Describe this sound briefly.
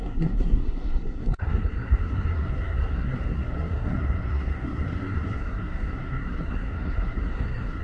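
Type 223 electric train running at a steady speed, heard from inside near the conductor's cab: a steady low rumble with a steady high whine that holds one pitch.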